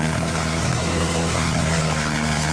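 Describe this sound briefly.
Competition pulling truck's diesel engine running flat out while towing the brake sled.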